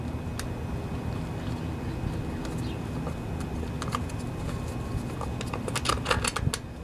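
Small clicks and taps as a plastic air-filter base is seated and its mounting nuts are threaded on by hand. A quick run of clicks comes near the end, over a steady low background hum.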